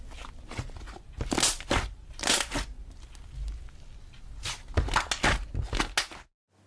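Thick green slime being stretched, folded and squeezed by hand, giving a dense run of sharp clicks and pops; it stops abruptly about six seconds in.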